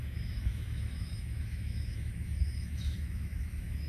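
Outdoor rural ambience: a steady low rumble with a faint, short, high chirp repeating about every two-thirds of a second, like a calling insect.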